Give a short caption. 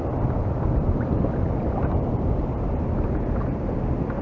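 Steady rush of wind on the microphone mixed with water lapping against a fishing kayak's hull, with a few faint clicks.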